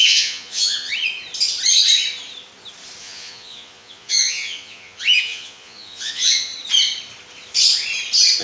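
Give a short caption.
A group of cockatiels chirping and calling, many short overlapping chirps with hardly a pause.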